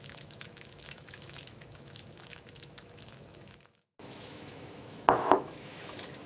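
Light, steady crackling from rice in a clay donabe pot on a gas burner. A little past the middle, two sharp clinks of ceramic sound close together, a rice bowl being knocked or set down.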